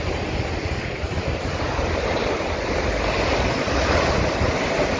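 Sea surf breaking and washing against the shoreline rocks, a steady rushing that swells slightly, with wind rumbling on the microphone.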